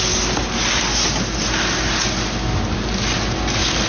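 A cardboard box being opened by hand: faint rustling and scraping of the flaps and packing, with a couple of light clicks, over a steady low hum.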